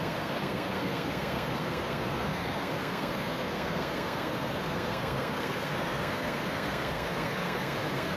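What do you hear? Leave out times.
Virginia Hawkins Falls, a multi-tiered waterfall, cascading over rock ledges with a steady, unbroken rush of falling water.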